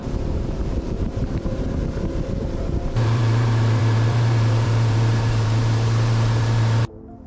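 Bay boat's outboard motor running underway with a loud rushing noise; about two and a half seconds in it becomes a louder, steady low hum, which cuts off abruptly near the end.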